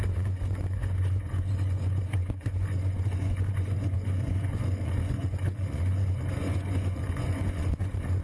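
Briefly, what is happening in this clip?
Loud, steady low rumble from a bicycle riding on wet city streets, picked up through a seat-post-mounted GoPro Hero 2, with city traffic passing close by.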